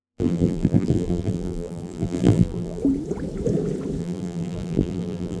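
Muffled low rumble picked up by an old GoPro 6 camera's microphone, with scattered handling knocks and clicks; a sharp click stands out about two seconds in. It cuts in abruptly just after the start.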